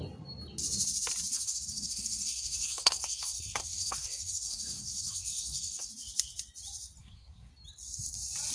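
Scattered clicks and gritty crunching as crushed old forge bedding of charcoal and clay is handled in a stone mortar and on a metal tray, over a steady high hiss. Near the end it turns into a dense rattle as the ground bedding is tipped into a plastic crate.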